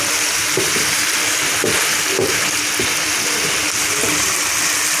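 Mutton liver pieces sizzling steadily in hot oil in a frying pan as they are browned with spices, with a few short knocks of a spatula against the pan as they are stirred.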